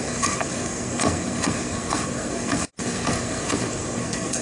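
Chef's knife chopping fresh basil on a wooden cutting board: single sharp knocks of the blade on the board, about two a second, unevenly spaced.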